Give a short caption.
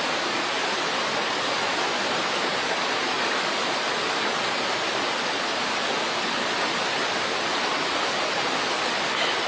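Steady, even rushing noise that does not change, like a stream or waterfall.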